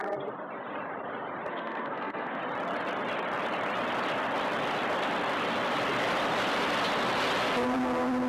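A loud, even rushing noise builds over several seconds; about seven and a half seconds in, a group of voices begins chanting.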